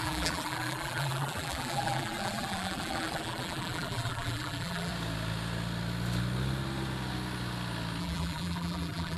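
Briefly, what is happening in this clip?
Engine of a tracked rice harvester converted into a rice transporter, running steadily under load as the machine crawls through mud.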